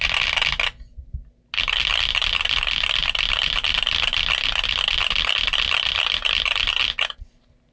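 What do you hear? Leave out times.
Fast, continuous typing on a Monsgeek M1V3 mechanical keyboard with Akko V3 Cream Blue Pro tactile switches and Akko silent PBT keycaps.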